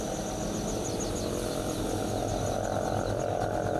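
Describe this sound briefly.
Kilauea fissure vent erupting, flinging lava spatter.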